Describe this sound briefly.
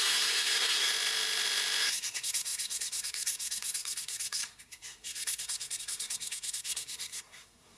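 Bench belt sander running with a steady whine over the hiss of the belt.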